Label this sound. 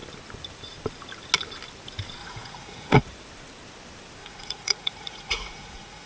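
speargun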